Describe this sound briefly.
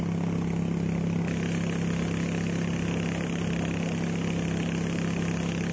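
A boat's engine running steadily at constant speed, with one strong low hum.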